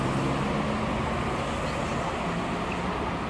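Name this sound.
road traffic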